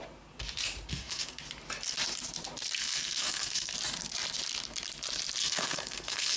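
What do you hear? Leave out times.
Foil trading-card booster-pack wrappers crinkling and tearing as packets are handled and opened.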